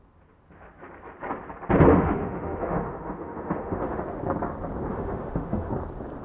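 Thunder: a low rumble builds, breaks into a loud clap about two seconds in, then rolls on unevenly.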